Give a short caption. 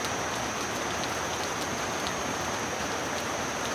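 Heavy rain falling steadily, a dense even patter of countless drops, with a thin steady high-pitched tone running beneath it.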